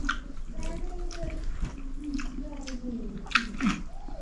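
Close-miked chewing and wet lip smacks of someone eating a mouthful of rice and dal, a string of sharp clicks, the loudest about three and a half seconds in. A fainter pitched sound glides up and down underneath.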